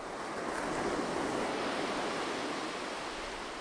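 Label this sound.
ocean waves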